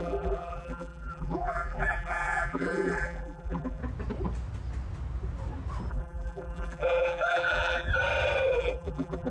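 Young rooster crowing: a shorter call about one and a half seconds in, then a louder crow of about two seconds near the end.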